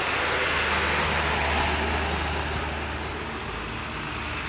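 Heavy cargo truck driving past close by: a deep engine note with tyre and road noise that builds to its loudest about one and a half seconds in, then fades as the truck pulls away.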